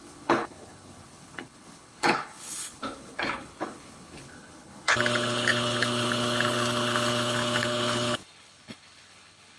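A few sharp clicks and knocks, then an espresso machine's pump hums steadily for about three seconds while a shot pours from a bottomless portafilter, and cuts off suddenly.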